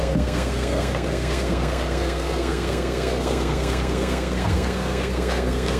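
Inboard engine of a classic motor launch running steadily as it motors past, a low even drone, with wind and water noise around it.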